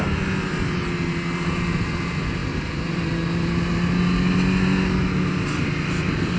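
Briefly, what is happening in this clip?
Onboard sound of a 2015 BMW S 1000 RR's inline-four engine being ridden on track, with wind rush over the camera.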